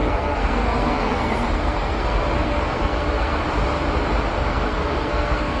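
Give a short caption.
Steady background hum and hiss with a low rumble, broken only by a couple of faint clicks.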